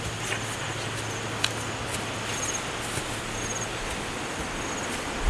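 Outdoor rural ambience: a steady hiss over a low hum, with faint short high chirps repeating through it and scattered light snaps and rustles from the vegetation. A low thump comes near the end.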